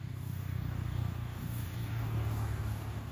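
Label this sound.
vehicle engine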